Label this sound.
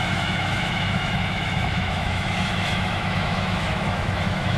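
bulldozer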